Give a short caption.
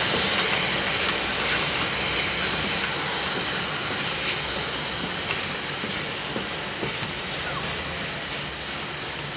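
Ol12-7 steam tank locomotive hissing steam as it moves off.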